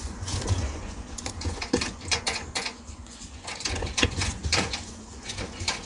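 Ferrets eating dry food from a bowl and licking at a water bottle's metal drinking spout: irregular small clicks and crunches, over a low rumble.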